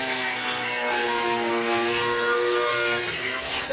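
Angle grinder with a cutoff wheel slicing through sheet steel, its whine sagging slowly in pitch as the motor works under load. Near the end the cut finishes and the sound drops off.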